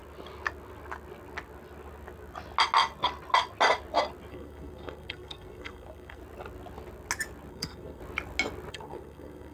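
Close-up eating sounds: chewing and lip smacks, with a few light clicks of a spoon and fork against the bowl. A short run of louder smacks comes about two and a half to three and a half seconds in.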